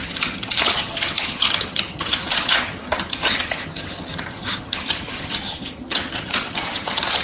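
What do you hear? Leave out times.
Thin plastic bag of coloured sand crinkling with many quick, irregular crackles as it is handled and a spoon is dug in to scoop the sand out.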